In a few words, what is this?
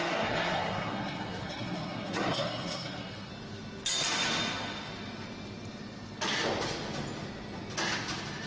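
metal clanking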